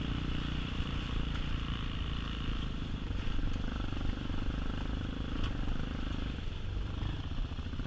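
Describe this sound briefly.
TaoTao TBR7 dual-sport motorcycle's single-cylinder four-stroke engine running at low trail speed, the throttle easing off and back on a few times, with frequent short jolts and rattles as the bike rides over rough dirt and leaves.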